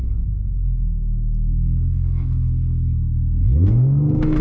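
Tuned Audi A6 on E85 fuel, its engine running with a low, steady note, then from about four seconds in revving sharply upward as the car accelerates hard from a launch.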